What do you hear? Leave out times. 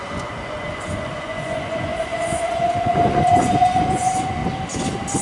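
Train passing on the nearby railway line.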